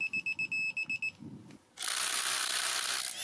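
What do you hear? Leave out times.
Makita DTD154 18 V brushless impact driver hammering on a car wheel bolt.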